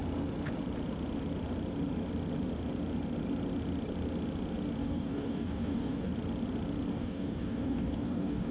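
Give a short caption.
Steady low hum and rumble of background noise.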